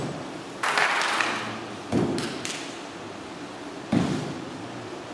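Shuriken thrown one after another and striking a straw-mat target: about five dull thuds, one to two seconds apart, each trailing off briefly.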